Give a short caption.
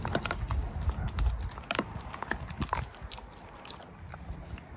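German Shepherd chewing and gnawing a chunk of raw deer meat, with many sharp crunches and clicks of its teeth scattered throughout.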